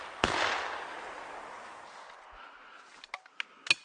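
Shotgun shot about half a second in, its echo rolling away over about a second and a half, right after more shots just before. A few sharp clicks follow near the end.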